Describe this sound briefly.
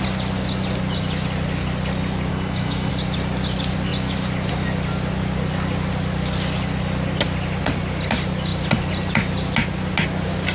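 A tent stake being hammered into the ground with a knife.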